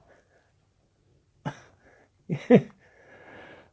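A man's soft laughter: a short chuckle, then two quick bursts close together, then a breathy exhale.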